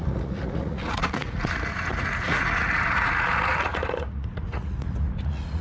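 Skateboard wheels rolling over asphalt, swelling as the board passes close, with several sharp clacks of the board; the rolling cuts off suddenly about four seconds in. Low wind rumble on the microphone underneath.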